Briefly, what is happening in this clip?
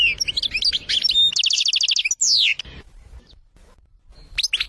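European goldfinch singing: bursts of quick twittering, swooping notes, separated by short pauses.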